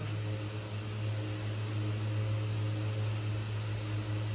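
Steady low hum, unchanging, with fainter higher tones above it.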